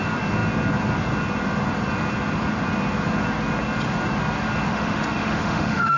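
Low, steady diesel rumble of a freight train approaching slowly, led by a CSX ES44AC-H locomotive. Near the end a loud, steady horn tone starts.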